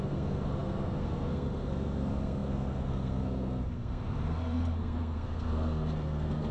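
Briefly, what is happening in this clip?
Semi truck's diesel engine downshifting through the gears of a manual transmission as the truck slows. The engine note changes step by step several times, with the revs raised by the throttle before each lower gear is taken.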